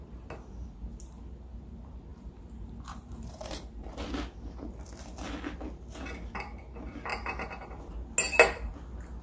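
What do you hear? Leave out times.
Crunching and chewing of toasted garlic bread, with occasional sharp taps of a metal fork on a ceramic plate.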